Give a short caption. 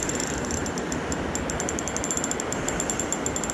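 Spinning reel ticking while a big barbel is played on light braid.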